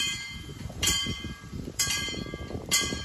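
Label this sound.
crossing bell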